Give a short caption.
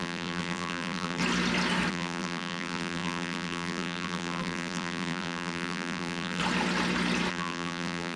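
Aquarium water trickling and bubbling steadily, over a steady low hum from the tank's filter pump.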